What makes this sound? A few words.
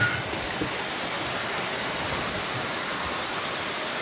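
outdoor ambience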